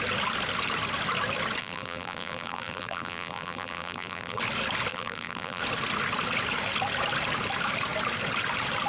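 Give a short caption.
Steady trickling, babbling water, like a small stream, with a constant splashing patter.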